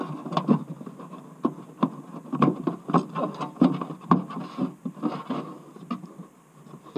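Hard plastic interior trim panel being pulled and worked loose by hand: an irregular string of knocks, creaks and scrapes as it flexes against its clips.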